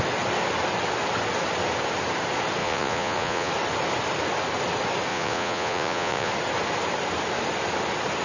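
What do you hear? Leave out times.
Rain falling steadily, a constant even hiss with no let-up.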